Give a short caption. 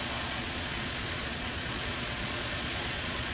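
Machinery running with a steady, even rushing noise, no clear beat or pitch and no sudden strokes.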